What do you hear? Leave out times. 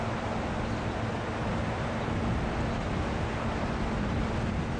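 Wind blowing on the microphone over open river water, a steady rushing noise with a faint low hum running under it.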